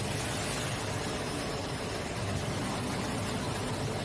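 Banana chips frying line machinery running: a steady low motor hum under an even hiss.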